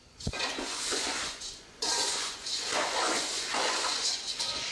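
Dry, crisp spiced puffed rice being stirred and tossed in a large aluminium pot: a metal spatula scraping the pot, with the puffed rice rustling. A short metallic ring comes near the end.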